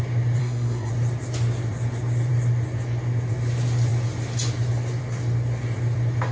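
Steady low hum of room equipment, with a few faint ticks and light rustles.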